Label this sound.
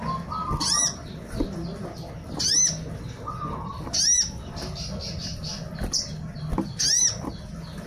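leafbird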